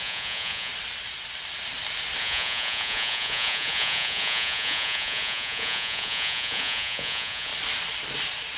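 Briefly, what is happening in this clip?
Sliced cabbage, carrots, green peppers and onion sizzling as they are stir-fried in a hot wok and turned with a spatula. The hissing sizzle swells and eases in waves, with a few light knocks of the spatula early on.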